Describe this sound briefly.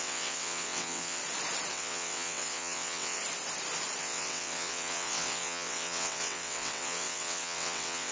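Heavy rain falling as a steady downpour on a wet road and on the roof overhead.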